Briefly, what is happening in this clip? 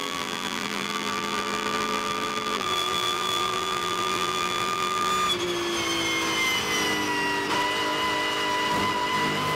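Porsche 911 GT3 Cup race car's flat-six engine, heard onboard at racing speed.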